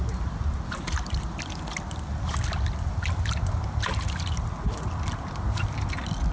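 Light splashes and gurgles of a rod tip and a musky glide-bait lure being swept through the water surface, with scattered small ticks and a sharper splash about four seconds in. A steady low rumble runs underneath.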